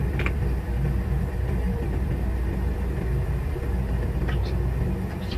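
Steady low hum with a faint hiss of tap water refilling the aquarium through a Python water-changer hose, and a couple of faint clicks.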